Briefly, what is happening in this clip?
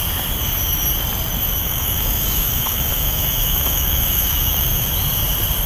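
Insects shrilling in the trees.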